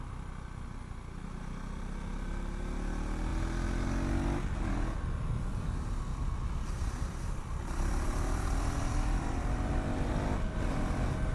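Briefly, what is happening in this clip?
KTM Duke 390 single-cylinder engine and exhaust under way, the exhaust note climbing in pitch several times as the throttle is opened and dropping back between the runs.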